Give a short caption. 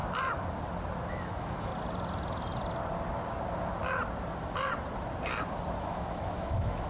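Raven calling with short croaking caws.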